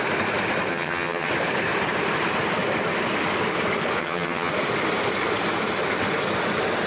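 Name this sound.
river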